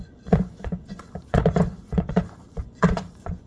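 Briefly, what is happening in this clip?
A metal spoon stirs and mashes a thick, crumbly paste in a stainless steel bowl, with irregular knocks and scrapes against the bowl's side and wet squishing.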